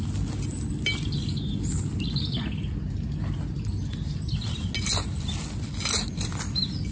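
Hand trowel digging into garden soil to dig out ground elder, with a number of short sharp scrapes and clinks as the blade hits grit and small stones, over a steady low background noise.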